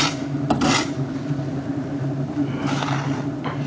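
A shovel scraping and sand being thrown onto a steel charcoal kiln three times. Under it runs a steady low, tuneful drone from the burning kiln drawing through its chimneys.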